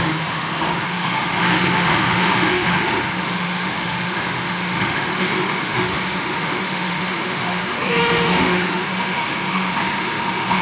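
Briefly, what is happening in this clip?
Electric jug blender grinding chillies, shallots, garlic and spices with a little water into a wet paste.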